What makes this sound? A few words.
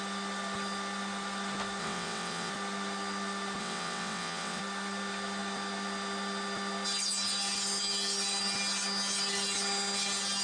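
table saw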